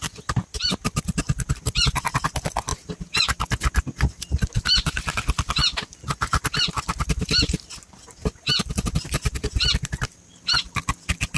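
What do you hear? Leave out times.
Knife scoring a scaled traíra crosswise on a wooden cutting board: a long, irregular run of short crunching cuts through the skin and fine bones, the blade clicking against the board.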